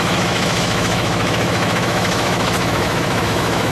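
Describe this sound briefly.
EMD diesel freight locomotives, led by an EJ&E SD38-2 with its Roots-blown 16-cylinder 645 engine, running under power with a steady low engine drone.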